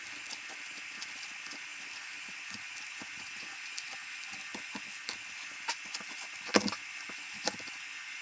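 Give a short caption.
A knife scraping, cutting and tapping on a plastic cutting board while a fish is cleaned and cut up, making many short, irregular clicks and knocks with some crinkling of foil.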